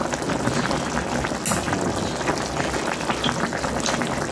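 Pork bulgogi hot pot simmering in a pan on a portable butane burner: a steady crackle of bubbling broth. A single sharp click stands out about one and a half seconds in, with a smaller one near the end.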